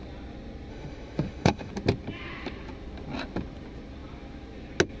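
Plastic dashboard trim on a 2023 Isuzu D-Max being pried up with a thin flat-blade screwdriver: scattered clicks and short scrapes as the clips give, with one sharp click about five seconds in.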